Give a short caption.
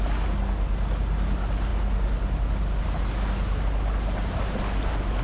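A small boat's engine running at a steady drone, with water washing and splashing against the hull and wind buffeting the microphone.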